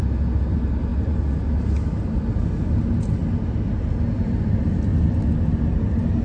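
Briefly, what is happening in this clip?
Steady low road and engine rumble of a car driving at highway speed, heard from inside the cabin.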